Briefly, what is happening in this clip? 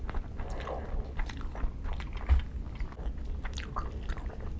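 Close-miked chewing of a mouthful of curried rice and chicken, with many small wet mouth clicks and smacks.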